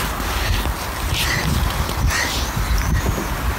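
Irregular low rumble with soft thumps on an outdoor phone microphone.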